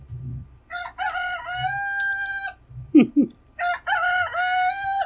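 Rooster crowing twice, each crow a long call that rises and then holds its pitch.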